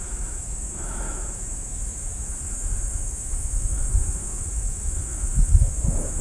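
A steady, high-pitched insect chorus in the bush, with a low rumble beneath it. There are a few soft thumps near the end.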